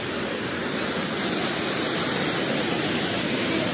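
Steady rush of water pouring over a dam spillway, an even hiss with no breaks that swells slightly about a second in.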